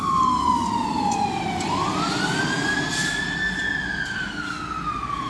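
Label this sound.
fire engine siren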